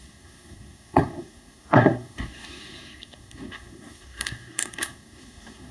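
Small objects being set down and handled on a workbench cutting mat: two knocks about a second apart, the second the loudest, then lighter taps and clicks near the middle and end.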